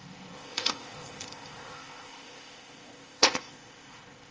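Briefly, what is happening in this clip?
Hand tools being handled over an engine bay, clicking against metal.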